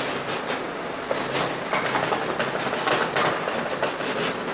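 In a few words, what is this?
paintbrush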